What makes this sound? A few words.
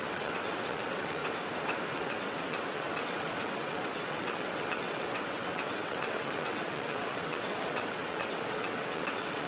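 printing press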